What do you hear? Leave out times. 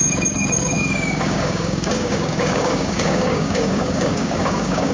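Doosan DX200LCA crawler excavator travelling on an asphalt road: steel tracks clanking and squealing over the diesel engine.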